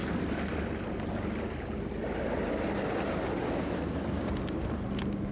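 Boat engine running steadily under water rushing and splashing alongside the hull, with wind buffeting the microphone.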